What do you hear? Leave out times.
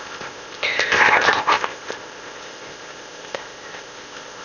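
Small handling noises at a fly-tying vise as the thread is tied off at the head of the fly.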